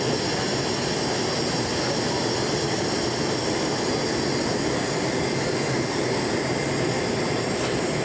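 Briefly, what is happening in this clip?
Jet turbine engine running steadily: a loud, even rush with a constant high whine.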